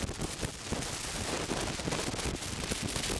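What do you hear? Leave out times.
Wind rushing over a helmet-mounted camera microphone on a motorcycle at road speed, with the bike's engine underneath.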